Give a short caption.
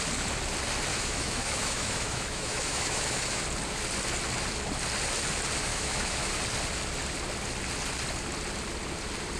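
Steady rushing and hissing of turbulent tidal-rip water where two tidal currents collide, with wind buffeting the microphone.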